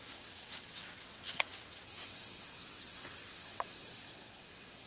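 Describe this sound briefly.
Deer stepping through dry leaf litter: a handful of brief, sharp leaf crackles from its hooves at uneven intervals.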